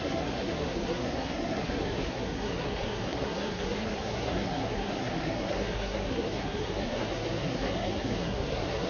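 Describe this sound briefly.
Loud, steady rushing of a rocky gorge stream pouring over small cascades and a waterfall, an even wash of water noise with no breaks.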